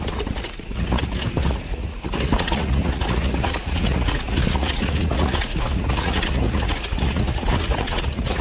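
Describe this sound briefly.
Mountain bike riding over a rough dirt trail: a continuous clatter of tyres over stones and the bike rattling, with a steady low rumble of wind on the microphone.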